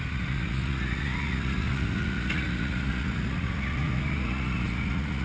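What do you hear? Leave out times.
Motor vehicle engine running steadily.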